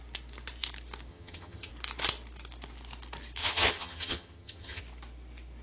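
Foil wrapper of a Digimon Card Game booster pack crinkling in short irregular bursts as it is handled and torn open, loudest about one and a half and three and a half seconds in.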